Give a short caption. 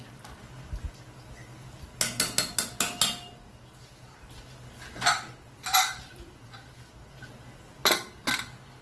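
A spoon knocking and scraping against the aluminium pressure cooker as rice is stirred into the broth: a string of separate clinks and knocks.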